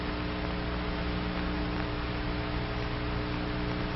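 Steady background hum with hiss from an old film soundtrack, with no other sound in it.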